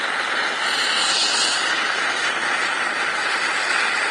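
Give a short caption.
Weco fire-lighter stick (Anzündlicht) burning with a steady hiss from its strong, torch-like jet of flame.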